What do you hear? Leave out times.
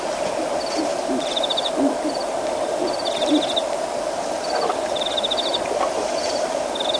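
Night-time chorus of calling animals: a steady drone.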